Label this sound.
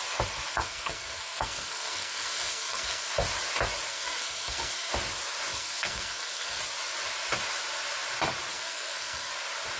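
frying food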